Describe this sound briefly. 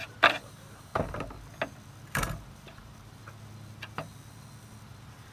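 Hand tools being handled and set down on a 1997 Toyota Camry's sheet-metal trunk lid.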